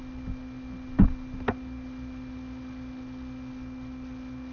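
A steady faint electrical hum in the recording, a low tone with a few higher lines, and two sharp clicks about a second in, half a second apart.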